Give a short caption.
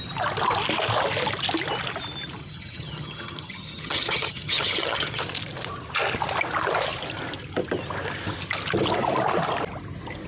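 A wooden paddle working the water beside a dugout canoe: splashing strokes and water sloshing along the hull, in bouts with quieter pauses between.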